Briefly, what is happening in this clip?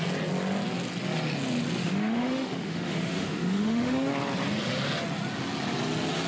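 Engines of a pack of junk race cars running and revving, several pitches rising and falling over a steady drone as the cars accelerate and pass.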